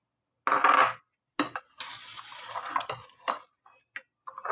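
Dishes clattering and scraping: a stainless steel bowl is knocked and scraped as food is picked from it by hand. There are a few separate clatters, the loudest about half a second in, with a rougher stretch of scraping in the middle.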